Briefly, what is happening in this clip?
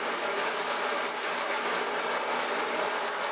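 Steady grinding and rasping of 46-grit silicon carbide slurry between a rotating glass meniscus blank and a metal ring trepanning tool, with a steady hum from the turntable drive underneath. The grit is wearing the metal tool and cutting into the glass at about the same rate.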